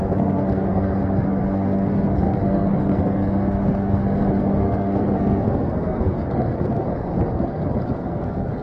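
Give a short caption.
Motor scooter engine running steadily on the move, with wind and road rumble. Its note climbs slowly.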